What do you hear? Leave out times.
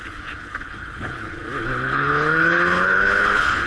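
Sport motorcycle engine heard from the riding bike at speed under heavy wind rush.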